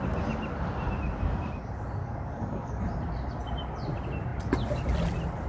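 Outdoor riverbank ambience: wind rumbling on the microphone, with small birds chirping faintly on and off. Two short sharp knocks or splashes come close together about two-thirds of the way through.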